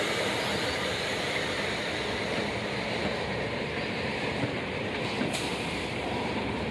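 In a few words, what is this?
train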